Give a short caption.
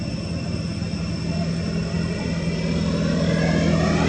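Motor vehicles passing by, each swelling and fading with a shifting engine pitch.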